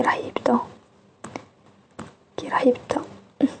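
Speech: a woman speaking French, with a pause in the middle that holds two brief faint clicks.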